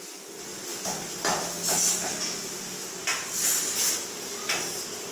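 Cutlery and dishes clinking and clattering in irregular sharp knocks, about half a dozen over a few seconds, over a steady low hum.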